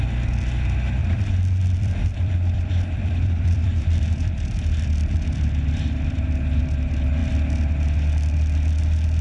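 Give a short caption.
Motorcycle riding at speed, heard from on board: a steady heavy rumble of wind buffeting the camera's microphone, with the engine's note drifting up and down a little as the throttle changes.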